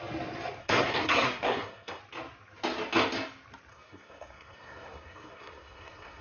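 A stainless steel plate used as a lid clattering against the aluminium cooking pot as it is lifted off and set aside, in two loud bursts about a half and two and a half seconds in. After that, chicken curry bubbling steadily as it simmers in the open pot.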